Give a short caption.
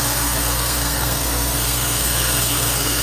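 Blended liquid poured onto hot browned rice in a skillet, sizzling steadily.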